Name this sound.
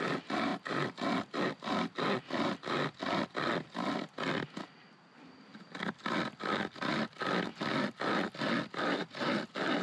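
hand saw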